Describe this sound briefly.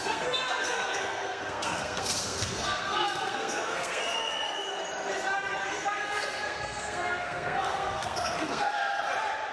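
A futsal ball being kicked and bouncing on a hard court floor amid players' shouts in a large sports hall.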